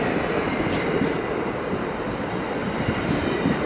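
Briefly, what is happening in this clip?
Amtrak Northeast Regional passenger train passing close at speed: a continuous rush of wheels on rail, with high, thin wheel-squeal tones and a few sharp knocks over the rail joints.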